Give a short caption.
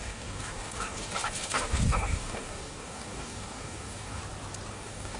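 Black Labrador giving a couple of brief, high whimpers over a light background hiss.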